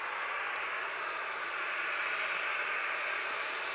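Boeing 737-800 taxiing on its two CFM56-7B turbofan engines at taxi power: a steady jet hiss that swells slightly midway.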